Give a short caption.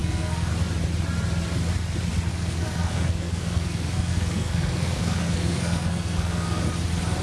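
Motorboat engine running steadily while towing a wakeboarder, a low even hum, with water rushing past the hull.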